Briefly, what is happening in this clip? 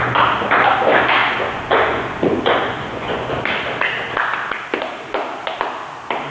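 Table tennis rally: the celluloid ball clicks off paddles and the table in quick sharp ticks.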